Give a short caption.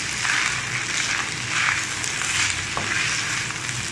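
Wooden spatula stirring and scraping cooked rice and curry leaf powder in a hot non-stick kadai, over a steady sizzling hiss.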